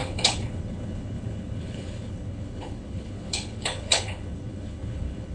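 A few sharp metal clicks from a wrench on the crankshaft pulley bolt as a Ford Pinto SOHC engine is turned over by hand with its spark plugs out: two clicks near the start and a quick run of three about three and a half seconds in.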